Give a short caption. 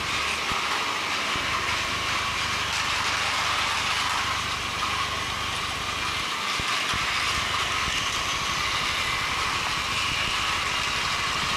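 TOMY Plarail battery-powered toy train running on plastic track, its small motor and gears making a steady whir with faint clicks.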